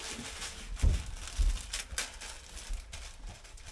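Plastic instant-noodle packet crinkling and crackling as it is handled over the pot, with a sharp thump about half a second in.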